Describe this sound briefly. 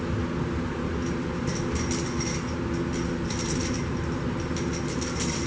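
A small plastic rattle toy jingling in short bursts as it is shaken and dangled, several shakes with pauses between, over a steady low hum.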